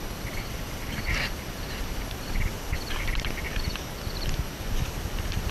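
Footsteps walking down wooden deck steps: irregular low thumps with light knocks of shoes on the boards.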